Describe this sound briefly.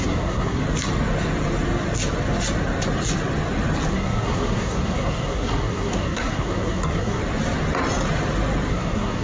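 A knife cutting a bone-in beef rib roast, with a handful of sharp knocks and clicks as the blade meets bone and the counter, over a steady low room hum.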